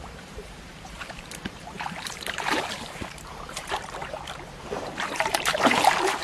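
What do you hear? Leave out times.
Water splashing and sloshing as people wade through a shallow stream and sweep their hands through the water.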